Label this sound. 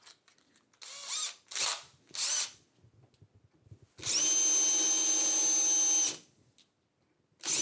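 drill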